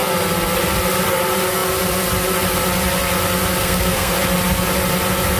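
Autel EVO II 8K quadcopter hovering in place: the steady hum of its four propellers and motors, holding one unchanging pitch.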